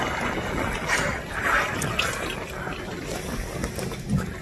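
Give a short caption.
Steady wind and open-water noise, with wind buffeting the microphone.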